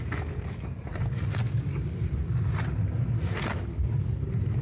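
Fingers scratching and digging in damp soil around the base of a wild mushroom, with a handful of sharp crackling scrapes about a second apart over a steady low rumble.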